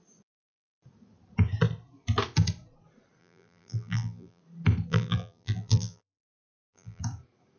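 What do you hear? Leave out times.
Computer mouse and keyboard clicks, short and sharp, coming irregularly and often in quick runs of two or three.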